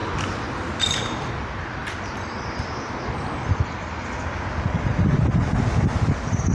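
Outdoor ambience: a steady hiss with a few faint high chirps, and irregular low buffeting on the handheld camera's microphone that grows stronger from about halfway through.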